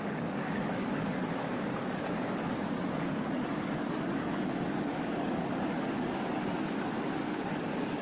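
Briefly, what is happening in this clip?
Steady rush of flowing creek water.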